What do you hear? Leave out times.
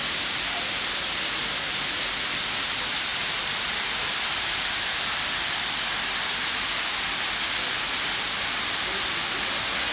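Steady, unchanging hiss of running water from a fountain.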